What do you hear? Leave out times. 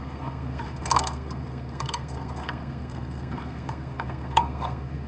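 Irregular light clicks and taps from a small flat ratcheting screwdriver being handled and worked on a screw.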